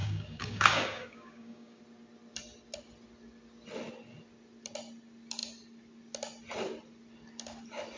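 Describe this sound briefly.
Irregular clicks and taps of a computer keyboard and mouse.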